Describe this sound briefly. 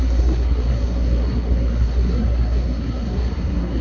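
Commuter train running along the track: a steady low rumble of wheels on rails, with a faint steady hum over it.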